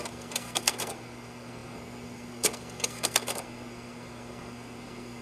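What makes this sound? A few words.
hum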